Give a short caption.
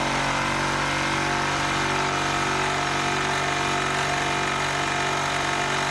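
Wilesco D24 toy steam engine running.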